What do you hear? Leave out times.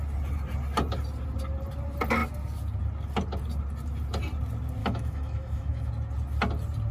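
Scattered metallic clicks and taps from hand-threading brake caliper bolts and handling the caliper and tools, over a steady low hum.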